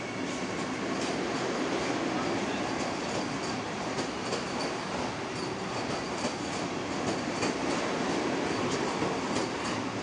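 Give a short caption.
Vande Bharat Express electric train running past along a platform, its coaches rolling by with a steady rumble.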